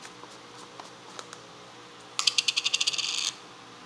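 A container of dry fish food being shaken: a rapid rattle of hard little clicks lasting about a second, a little past halfway through, after a few faint ticks.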